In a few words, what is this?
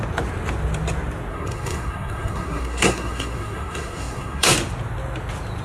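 plastic clip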